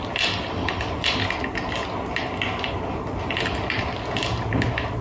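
Crushed ice being stirred in water in a plastic bowl with a pipe temperature clamp: faint, irregular small clicks and clinks of ice against the bowl and the clamp.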